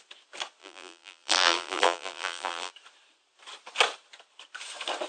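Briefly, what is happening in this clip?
Hands handling hard plastic coin capsules and clear plastic packets.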